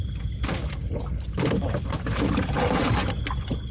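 Water splashing as a hand net is swept through the water and lifted with fish in it: a sudden splash about a second in, then more than a second of sloshing.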